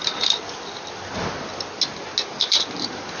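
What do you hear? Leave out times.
Irregular light metallic clicks and taps as a pair of bicycle brake levers is handled, the aluminium levers and their fittings knocking against each other, with a couple of soft dull knocks along the way.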